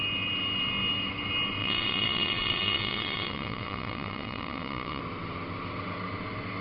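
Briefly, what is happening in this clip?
Motorcycle engine running at road speed, heard from on board with wind noise.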